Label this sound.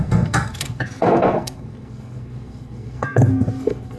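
knife scraping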